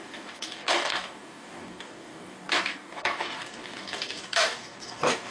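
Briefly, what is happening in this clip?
Ice cubes batted by cats' paws, clattering and skittering across a vinyl kitchen floor: irregular sharp clicks and knocks, sometimes several in quick succession, with short gaps between.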